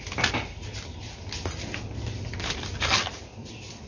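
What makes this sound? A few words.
plastic bag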